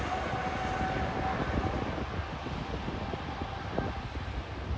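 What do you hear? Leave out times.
Jet airliner engines.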